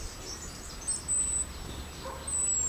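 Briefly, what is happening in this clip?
Outdoor ambience with small birds chirping in a steady high chorus in the background, over a faint constant high whine.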